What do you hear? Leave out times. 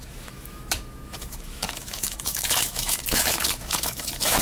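Foil wrapper of a football trading card pack crinkling and tearing as it is opened by hand.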